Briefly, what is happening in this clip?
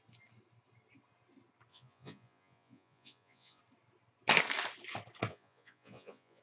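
Trading-card packaging being handled.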